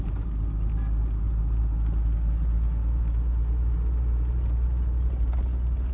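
Loaded goods truck's diesel engine droning steadily from inside the cab as it drives along, getting louder just at the start and then holding even.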